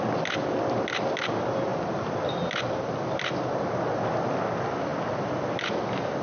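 Camera shutter clicking six times at irregular intervals, two of them in a quick pair, over a steady background hiss.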